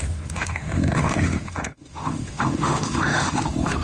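Bulldog chewing and gnawing on an air-dried cow ear, a run of wet crunches and teeth clicks, with a brief break about halfway through.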